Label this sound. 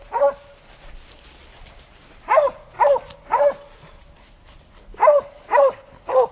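dog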